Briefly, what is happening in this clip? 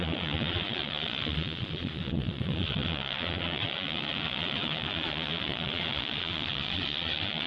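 Sea surf washing up a sandy beach.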